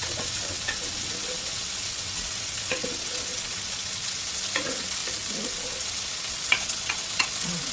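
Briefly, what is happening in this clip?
Sliced red chillies and garlic sizzling in a little oil in a nonstick wok: a steady frying hiss with a scattering of short sharp crackles.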